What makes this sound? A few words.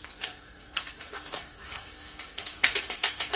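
packet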